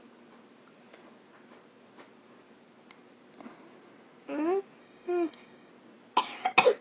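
A person who is sick coughing: a short, sharp burst of coughs about six and a half seconds in.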